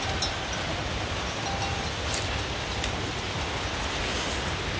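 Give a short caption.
Steady rushing wind noise buffeting the microphone, heaviest in the low end, with a few faint clicks scattered through it.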